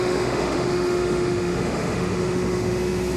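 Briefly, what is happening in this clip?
Tractor engine running steadily under working load, a constant hum with a few held tones, while it pulls a trailing-shoe slurry applicator fed by an umbilical hose.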